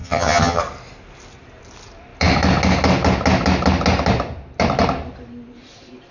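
Steel spoon stirring thick, creamy macaroni in a non-stick pan. It scrapes once, then knocks sharply against the pan in a quick run of about a dozen strokes, roughly six a second, with a few single scrapes and knocks after.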